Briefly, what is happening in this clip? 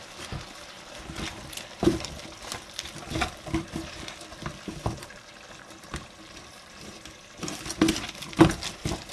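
Wooden spatula turning and pressing thick oat fufu in a pot, with irregular knocks and scrapes against the pot's side.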